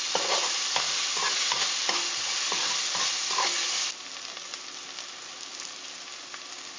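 Onions, green chilies and ginger-garlic paste sizzling in hot oil in a pressure cooker, with a spoon scraping and knocking against the metal pot as it is stirred. About four seconds in, the stirring stops and the sizzle drops to a quieter, steady hiss.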